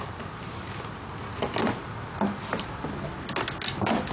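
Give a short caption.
Plastic tiles of a Rubik's Magic Master Edition puzzle clicking and tapping against each other and the tabletop as they are folded and flipped. The clicks come irregularly, some singly and some in quick clusters.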